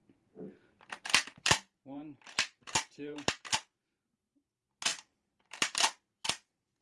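Benelli M4 Tactical 12-gauge semi-automatic shotgun's bolt being racked by hand over and over, each stroke a pair of sharp metallic clacks, in several quick groups. Each stroke ejects an unfired shell from the loaded gun.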